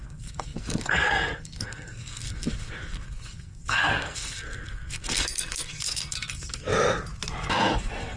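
A rock climber breathing hard in loud, separate exhalations and grunts, several seconds apart, as he strains on a strenuous lead. Metal climbing gear clinks briefly around the middle.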